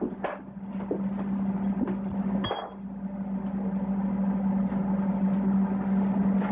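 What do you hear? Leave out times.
A steady hum at one pitch.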